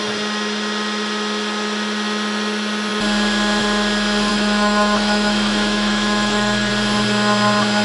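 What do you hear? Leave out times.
Wizmaker Artisan 01 desktop CNC router's spindle running at a steady pitch while its 30-degree V-bit engraves a pine board.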